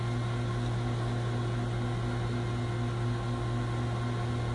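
Steady low electrical hum with a fan-like hiss and a faint regular pulsing tone, like mains hum from running equipment. A single small click near the end.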